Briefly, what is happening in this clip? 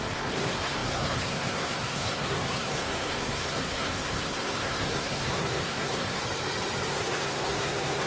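Steady freeway road and wind noise from a moving car running alongside the Santa Fe 3751, a 4-8-4 steam locomotive.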